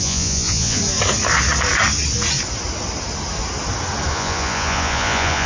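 Insects buzzing high and steady over a low rumble, with a few short chirps about a second in. The buzzing cuts off about halfway through, leaving a softer hiss.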